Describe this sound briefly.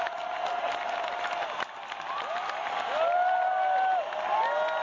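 Large concert crowd cheering and applauding, with many voices whooping in drawn-out shouts that rise and fall in pitch.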